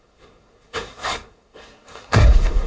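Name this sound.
thump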